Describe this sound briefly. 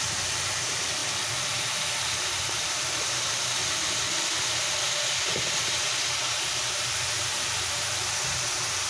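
Sliced onions frying in oil in a steel kadai, a steady sizzling hiss as they soften.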